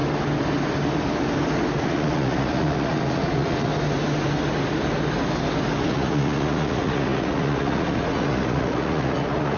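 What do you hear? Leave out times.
Steady industrial machinery hum with a constant low drone and an even background noise, unchanging throughout.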